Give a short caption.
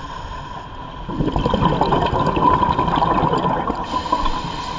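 Underwater sound heard through a camera housing.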